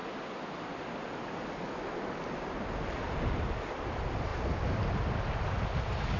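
Rushing whitewater of a creek rapid around a kayak running through it, with wind noise on the microphone; a low rumble grows louder from about two and a half seconds in.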